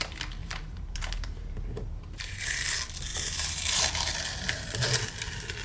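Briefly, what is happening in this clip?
Light clicks and taps of a small cardboard box being handled.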